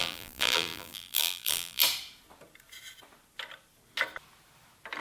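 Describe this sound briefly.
Small sharp clicks and taps from mini toggle switches being handled and fitted into a steel cabinet panel.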